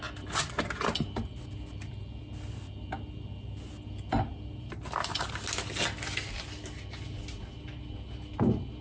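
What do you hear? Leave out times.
Kitchen handling sounds: a series of separate clicks and knocks of cookware and utensils.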